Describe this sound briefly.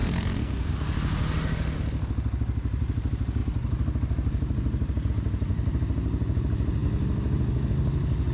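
CFMoto CForce 600 ATV's single-cylinder engine running steadily.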